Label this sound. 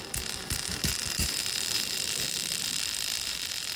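toy car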